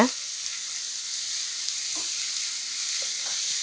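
Chopped onions, green chillies and curry leaves sizzling steadily in a hot pan as they are sautéed.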